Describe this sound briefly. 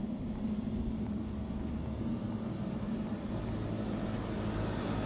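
A car passing on the street.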